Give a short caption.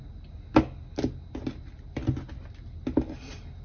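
Tarot deck handled over a table.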